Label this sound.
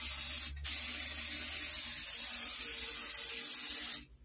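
aerosol spray can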